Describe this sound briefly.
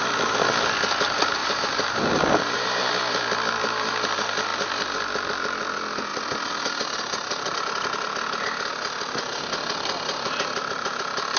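Husaberg TE 300's single-cylinder two-stroke engine coming off throttle and idling with a light rattle as the bike rolls slowly.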